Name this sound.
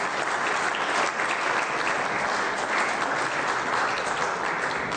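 applause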